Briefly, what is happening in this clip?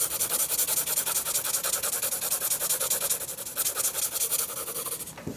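Hard graphite pencil scratching rapidly back and forth on drawing paper, hatching and cross-hatching a shading square.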